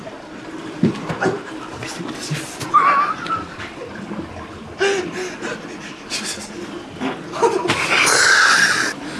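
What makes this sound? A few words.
whisper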